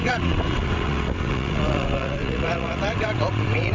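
Motorcycle engine running steadily at low speed, a low even hum, with people's voices over it in places.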